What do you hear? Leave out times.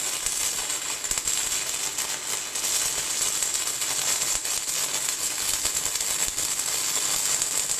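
Stick-welding (MMA) arc burning steadily with a continuous crackling hiss. A homemade twin electrode, two 2 mm rod electrodes welded at once at 160 A, is laying a cap pass on steel plate.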